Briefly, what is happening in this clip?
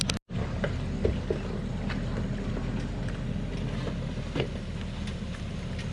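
Diesel engine of a Thaco Forland truck laden with about 18 tonnes of acacia logs, running steadily at low speed as it crawls over a rocky forest track, with scattered knocks.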